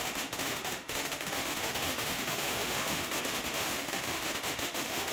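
Ground fountain fireworks (anar) spraying sparks: a steady loud hiss with dense, rapid crackling pops throughout.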